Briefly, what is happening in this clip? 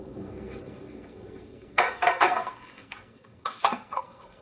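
Metal soup cans being handled and set down, making clinks and clatter.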